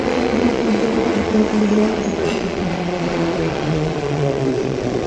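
Metro train pulling into the station: its traction motors whine in a steady tone that falls in pitch as the train brakes, over the rumble of the wheels.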